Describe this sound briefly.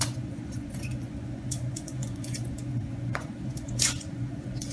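Foil wrapper of a Kinder Surprise chocolate egg crinkling and crackling as small hands peel it off.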